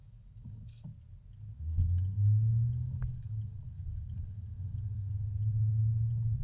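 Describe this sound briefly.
Car heard from inside the cabin: the engine idles with a low hum.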